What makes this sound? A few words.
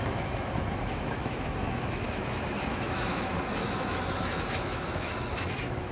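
train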